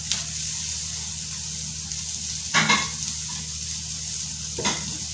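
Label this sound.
frying pan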